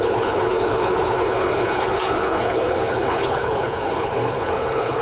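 Steady mechanical hum of an Ecotec A3 pellet burner running under test, with one faint click about two seconds in.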